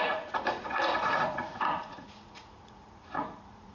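Metal clanks and knocks from a Ferguson TE20 engine being turned over on its engine stand: about five ringing knocks in the first two seconds, then one more about three and a half seconds in.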